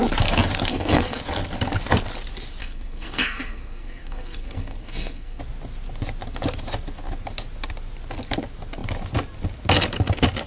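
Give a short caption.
Clear plastic packaging and paper being handled and torn open by hand: irregular clicking, crackling and crinkling, in bunches of sharp ticks with rustling between.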